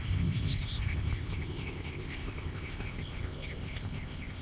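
Rural outdoor ambience: many short bird chirps and calls over a steady high-pitched insect drone, with a low rumble underneath.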